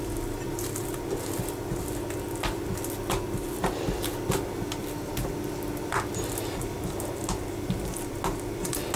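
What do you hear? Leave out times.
Hands rolling soft, buttered yeast dough into ropes on a silicone baking mat: quiet squishes with irregular small taps and clicks as the dough and fingers meet the mat, over a steady low hum.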